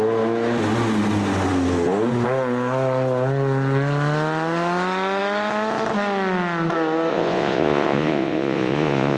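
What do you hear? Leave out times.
Ford Sierra rally car's engine at full throttle, its pitch climbing and dropping again and again as it shifts up and down through the gears.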